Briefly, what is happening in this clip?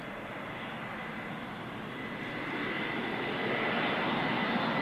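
Airbus A400M's four turboprop engines with eight-bladed propellers, growing louder on a low approach with a steady high whine.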